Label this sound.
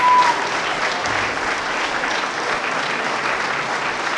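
audience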